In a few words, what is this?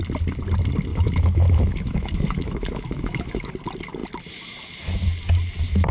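scuba bubbles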